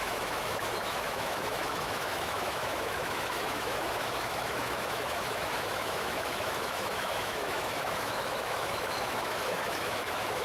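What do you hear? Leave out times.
Steady rushing and trickling of flowing water in a shallow estuary channel, an even sound without pauses.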